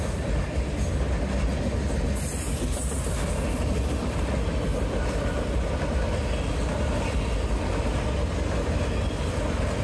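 Norfolk Southern freight train's covered hopper cars rolling past close by: a loud, steady rumble of steel wheels on the rails with clattering from the wheels and cars.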